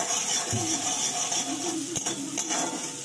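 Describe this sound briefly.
A spatula stirring and scraping ginger and garlic frying in oil in a steel wok. The oil sizzles steadily under irregular scrapes and knocks of the spatula against the pan.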